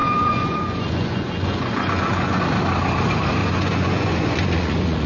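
Bus in motion through city traffic: engine running and road noise through an open window. A steady high tone sounds during the first second. From about two seconds in the noise grows louder and broader as another bus passes close alongside.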